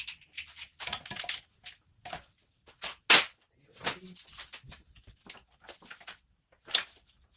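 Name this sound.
spray can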